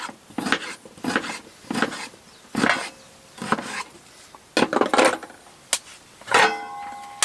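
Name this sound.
knife chopping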